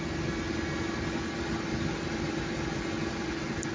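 A steady low hum over a constant hiss, unchanging throughout.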